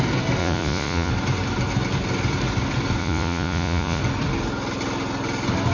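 A small motor running steadily, its note dipping briefly about four and a half seconds in.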